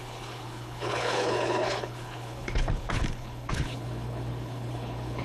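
Rustling and handling noises, then a short clatter of sharp knocks from a metal saucepan being set down on a glass-top electric stove, over a steady low hum.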